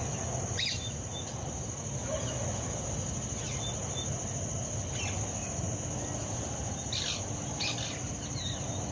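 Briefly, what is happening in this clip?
A steady high-pitched insect drone from crickets, with scattered short bird chirps and calls over it and a low steady rumble underneath.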